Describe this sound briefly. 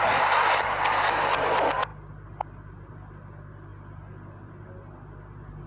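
A loud, steady rushing noise from a TV advert's soundtrack played in reverse.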